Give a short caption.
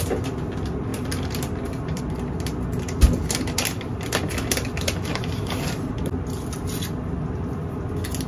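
Cooking at a gas hob: a steady noise from the frying pan on its lit burner.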